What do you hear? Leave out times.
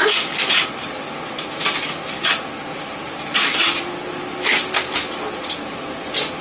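Cardboard packing being pulled off a fat-tire bicycle frame, with scattered clinks and knocks as the metal frame and fork are handled and lifted, in short irregular bursts.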